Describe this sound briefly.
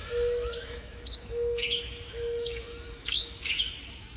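Morning chorus of several backyard birds.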